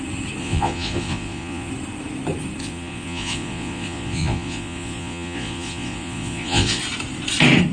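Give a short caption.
Small knocks and clinks as ceramic tea cups are lifted off a steel tray and set into a refrigerator's freezer compartment.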